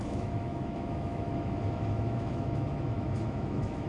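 Inside a Bombardier Flexity Outlook streetcar under way: a steady low rumble of the car running on its rails, with a faint steady whine above it.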